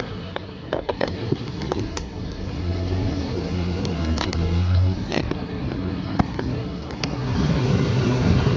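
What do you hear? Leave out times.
Inside a moving bus: the engine runs with road noise, its note swelling and easing a few times, with short clicks and rattles from the cabin fittings.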